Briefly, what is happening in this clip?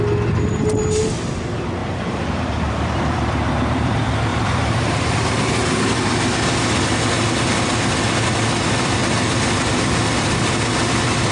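A 1997 GMC Sierra 1500's 4.3-litre V6 idling steadily, heard up close in the open engine bay.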